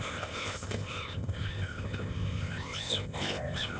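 Scale RC rock crawler's electric drive motor and gearing whining in short rising-and-falling bursts as the throttle is worked on the climb, over a steady low hum, with a few sharp clicks.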